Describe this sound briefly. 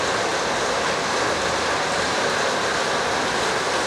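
Steady, even rushing noise throughout, with a few faint short rising squeaks.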